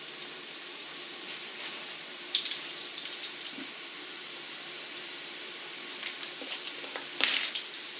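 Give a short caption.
Small clinks, taps and clatters of measuring spoons, bottles and containers being handled on a kitchen counter, scattered over a steady hiss with a faint hum.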